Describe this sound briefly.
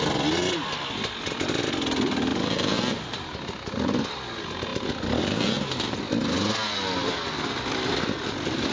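Several enduro dirt bikes, among them a Husqvarna 300 two-stroke, revving hard and repeatedly.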